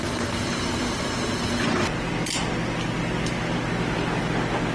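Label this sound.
kitchen utensils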